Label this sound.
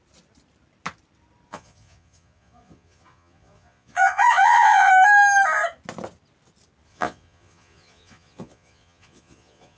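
rooster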